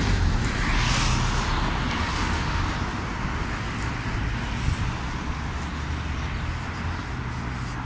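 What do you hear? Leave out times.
Road traffic passing on the street beside the path: a steady traffic hum.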